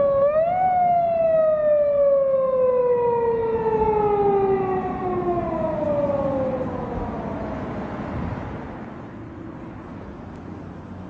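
Japanese police car siren: a quick rise about half a second in, then one long, slowly falling wail that fades away over the following seconds.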